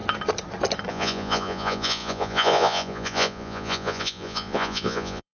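Wooden spoon scraping and clicking against a ceramic plate, mixed with close-miked eating sounds, in a quick, irregular run of small clicks and scrapes. It cuts off abruptly about five seconds in.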